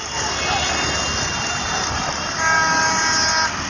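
A vehicle horn sounds one steady blast of about a second, a little past halfway through, over continuous street noise and scattered voices.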